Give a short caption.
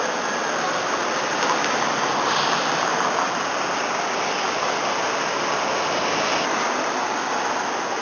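Steady city street noise: passing traffic and wind rushing on the microphone.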